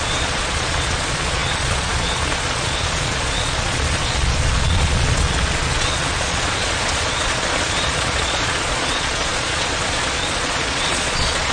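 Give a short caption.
Steady rain falling.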